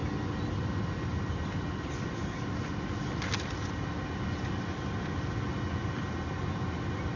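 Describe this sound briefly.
Steady hum of running cooling-tower plant machinery, pump motors and fan, with several constant tones over a low rumble.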